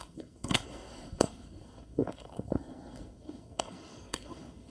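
Close-miked chewing of crusty chicken pizza crust: irregular sharp crunches and mouth clicks, roughly two a second.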